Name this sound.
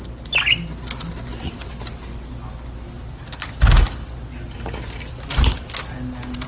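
budgie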